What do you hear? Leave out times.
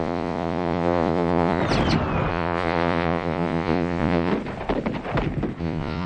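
Rapid automatic gunfire, many shots in quick succession and overlapping like a firefight.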